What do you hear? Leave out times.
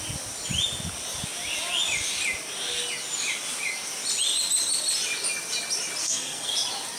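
Small birds chirping and calling over a steady high hiss.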